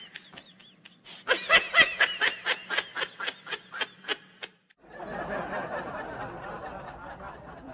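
A man laughing hard: a short burst, then a long run of quick laughs, about four or five a second, that stops about four and a half seconds in. A steadier, hazier sound follows to the end.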